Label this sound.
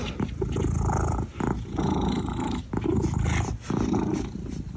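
cat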